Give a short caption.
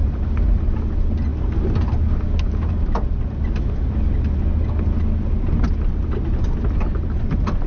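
1994 Ford Explorer's 4.0-litre V6 running steadily under way through soft snow, a continuous low drone.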